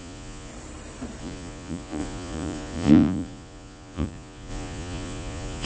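Handling knocks and bumps inside a truck cab over a steady low hum: a few light knocks, a louder muffled bump about two and a half seconds in, and a sharp click near the end, the loudest of them.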